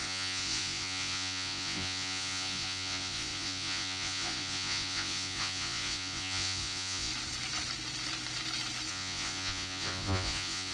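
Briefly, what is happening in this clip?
Salmon fillets sizzling steadily in a hot non-stick frying pan.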